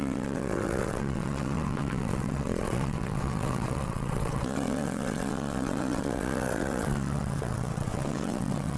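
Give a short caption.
A Yamaha Fascino scooter's single-cylinder engine running through an aftermarket Akrapovic exhaust with the dB killer removed, on the move. The engine note climbs and falls back several times as the throttle is opened and closed.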